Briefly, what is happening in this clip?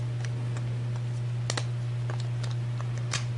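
Scattered, irregular sharp plastic-and-metal clicks from a Beyblade Burst top being turned over and handled in the fingers.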